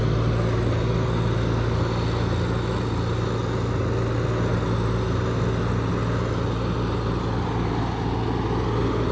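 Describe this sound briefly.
Diesel tractor engines running steadily with an even, continuous hum.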